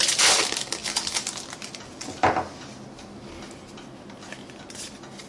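Foil wrapper of a Pokémon booster pack crinkling as it is torn open, with a last short rustle about two seconds in, then faint clicks of cards being handled.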